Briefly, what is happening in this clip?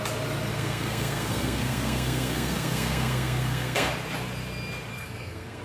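A low hum.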